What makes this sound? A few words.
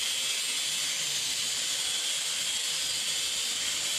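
angle grinder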